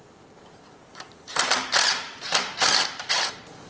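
Cordless impact driver running in several short bursts, backing out the bolt that holds an engine block's ground strap.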